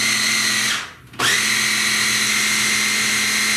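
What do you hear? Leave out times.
Ninja blender's press-down motor head running, blending thick almond-flour muffin batter with a steady high whine.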